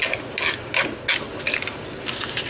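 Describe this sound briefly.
Small diamond-painting drills clicking as they are tipped out of a plastic sorting tray into a small plastic zip bag.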